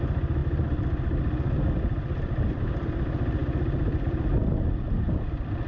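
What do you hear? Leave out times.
A vehicle's engine running steadily while driving slowly along a street, with continuous road noise.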